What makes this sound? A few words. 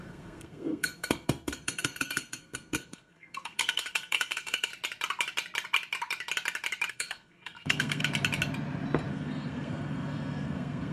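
knife chopping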